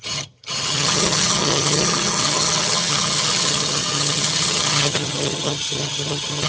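Electric drill with a 12 mm bit boring a point-motor hole through cork underlay into the baseboard, run gently: a few short bursts of the trigger, then a steady run for about four seconds, then quieter and uneven near the end.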